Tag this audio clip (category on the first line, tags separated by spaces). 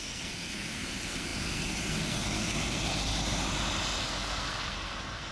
Sound effects > Vehicles
bus transportation vehicle